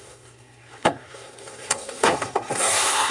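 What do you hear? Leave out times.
Wood scraping and rubbing under a double RV sink as the sink and its particleboard brace are worked loose: a sharp knock, a click.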